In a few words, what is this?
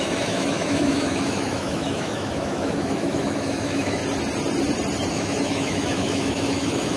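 machinery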